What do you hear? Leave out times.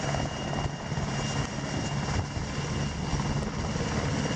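Large rescue helicopter flying low and descending to land close by.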